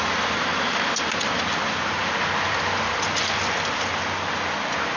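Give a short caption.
Steady low vehicle rumble that slowly fades.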